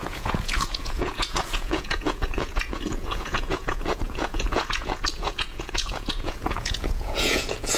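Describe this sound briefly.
Close-miked chewing of braised pork belly and rice: a steady run of small crackling clicks and mouth sounds.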